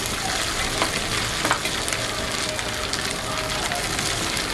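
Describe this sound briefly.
Marinated boneless chicken 65 pieces deep-frying in hot oil in a kadhai.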